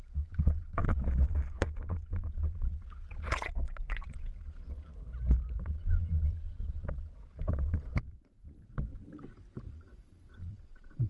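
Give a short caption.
Wind rumbling on the microphone and water splashing around a Topaz Taz sailing dinghy, with many irregular knocks and bumps against the boat.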